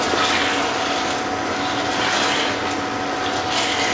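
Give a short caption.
Chicken and onion-tomato paste sizzling in hot oil in a nonstick kadhai while being stirred with a silicone spatula, with a steady hum underneath.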